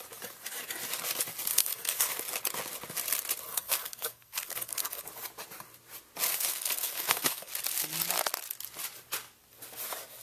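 A cardboard shipping box being opened by hand: flaps pulled apart with scraping and tearing, then a plastic bag crinkling as the packed item is lifted out. The rustling comes in uneven bursts and eases off briefly near the end.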